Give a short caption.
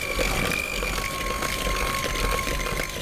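Electric hand mixer running at a steady speed, its motor giving a constant whine, with scattered clicks as the beaters churn a thick, crumbly butter-and-sugar mixture in a plastic bowl.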